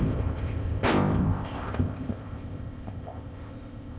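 A sudden loud crash of a vehicle collision about a second in, dying away within half a second. It is followed by the steady hum of a running vehicle and a few light knocks.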